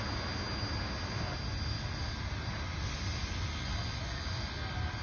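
Soo Line 1003, a 2-8-2 Mikado steam locomotive, working its train at a distance: a steady low rumble with hiss and no distinct exhaust beats.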